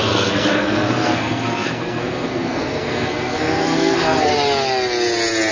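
MotoGP racing motorcycle engines running at high revs on the circuit. About three and a half seconds in, a loud engine note falls steadily in pitch as a bike goes by.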